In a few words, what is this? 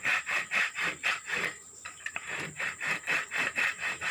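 hand saw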